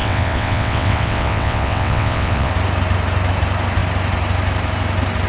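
Peugeot 208 GTi's 1.6-litre turbo four-cylinder idling steadily through a custom exhaust with the rear silencer (back box) deleted, a low even drone. A car door shuts with a sharp thud right at the start.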